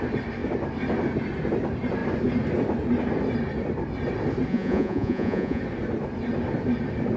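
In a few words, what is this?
train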